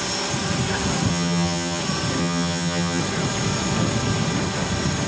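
Several small quadcopter drones flying together overhead, their propellers making a steady whine of many overlapping tones.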